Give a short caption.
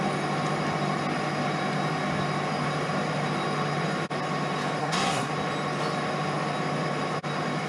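Homemade lathe running steadily: an even motor hum and whir.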